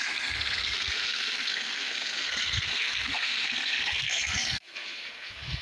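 Hot-spring water running and trickling over rock, a steady rush with a few low thumps, cutting off abruptly about four and a half seconds in to a much quieter stretch.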